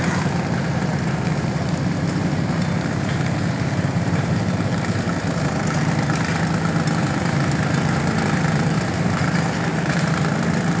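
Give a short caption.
Battery-powered 24-volt cubicle lime dispenser running, its electric spinner and built-in anti-bridging vibrator giving a steady hum as it throws lime onto a cubicle bed.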